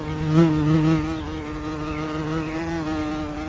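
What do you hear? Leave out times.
A brief thump.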